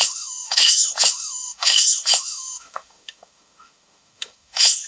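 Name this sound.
servo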